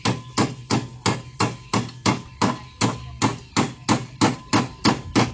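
Hammer blows struck at an even pace, about three a second, some seventeen in all, during work fitting the boat's steering gear.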